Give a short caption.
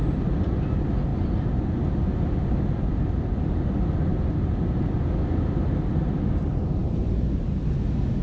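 Steady low rumble of an airliner's engines and rushing air as heard inside the cabin, holding an even level throughout.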